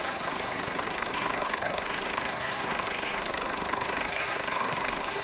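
Vintage tractor engine running steadily under light load as it pulls a potato harvester slowly along the drill.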